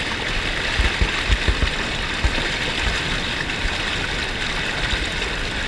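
River current rushing and splashing past the float of a small pontoon boat: a steady wash of water.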